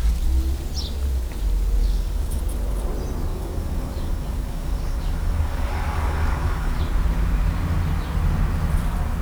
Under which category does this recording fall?
Soundscapes > Nature